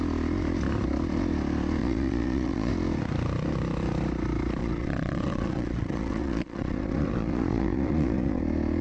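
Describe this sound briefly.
Dirt bike engine running continuously under way on rough trail, its speed rising and falling a little with the throttle, with clatter from the bike over the ground.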